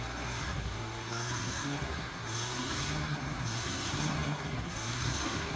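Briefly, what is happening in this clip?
1949 Packard's straight-eight flathead engine.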